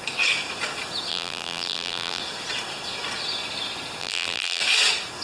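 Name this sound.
cordless drill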